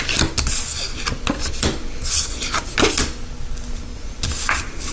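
Oracle cards being shuffled by hand, a run of crisp papery swishes and snaps with a sharp snap a little after three seconds, then cards laid down on a wooden tabletop.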